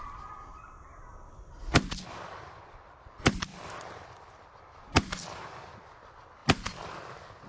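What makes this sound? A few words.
shotgun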